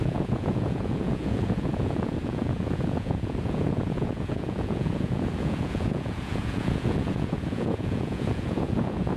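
Flash flood of muddy, hail-filled water rushing and churning in a steady, turbulent rush.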